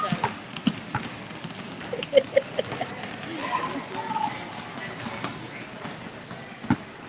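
Basketballs bouncing on a hard court, irregular sharp thumps from several balls, with voices chattering in the background.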